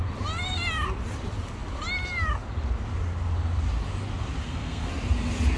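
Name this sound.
cat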